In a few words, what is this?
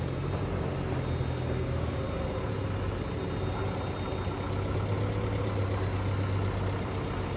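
forklift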